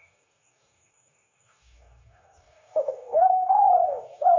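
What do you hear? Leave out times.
Spotted dove cooing its 'kuk 2' call.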